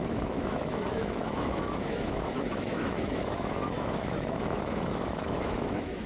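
Aircraft engine noise, steady and loud throughout.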